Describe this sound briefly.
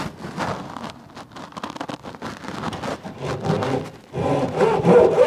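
Japanese pull saw cutting across a wooden stool leg in quick, even strokes, trimming the leg to a level line.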